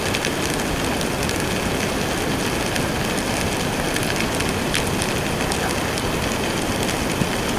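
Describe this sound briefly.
Underwater ambient sound picked up by a camera in a waterproof housing: a steady hiss with scattered, irregular sharp clicks.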